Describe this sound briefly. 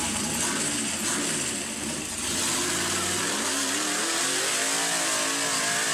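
Rock buggy's engine revving hard in repeated surges under full load as it claws up a steep rock ledge.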